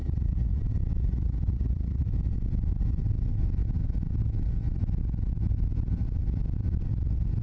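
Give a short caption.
Cabin noise aboard a Boeing 737-800 taxiing: a loud, steady low rumble from its CFM56 turbofan engines at low thrust and the rolling gear, with a faint steady whine over it.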